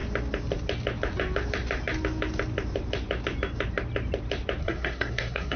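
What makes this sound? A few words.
tapping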